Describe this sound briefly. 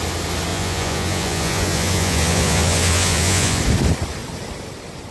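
A car driving fast through deep floodwater: the rush and splash of its bow wave and spray.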